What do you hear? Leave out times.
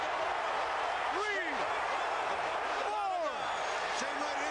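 Boxing-arena crowd noise: a steady din of many voices shouting and yelling at once.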